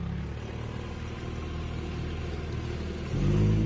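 Small passenger motorboat's engine running under way, with water and wind noise. After a less steady stretch, about three seconds in it picks up and runs louder with a steady hum.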